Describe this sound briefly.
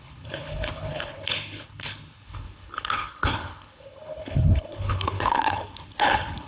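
Black shale stone being bitten and chewed up close: many sharp, irregular crunches as pieces break off and are ground between the teeth.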